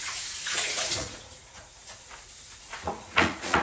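Kitchen tap running as hands are rinsed under it, shut off about one and a half seconds in. A few sharp knocks follow near the end.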